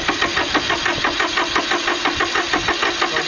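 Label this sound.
engine cranking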